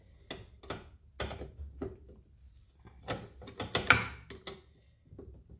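Irregular clicks and scrapes of a 9/16 line wrench on a brake-line flare nut at the master cylinder as the loosened nut is unscrewed. The loudest click comes about three and a half seconds in, with fainter ones near the end.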